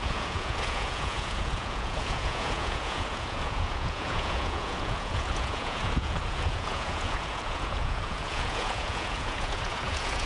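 Wind buffeting the microphone over small waves washing and splashing against shoreline rocks, a steady noisy rumble.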